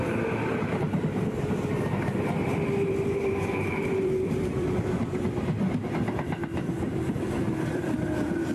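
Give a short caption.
Tobu Tojo Line electric train running past.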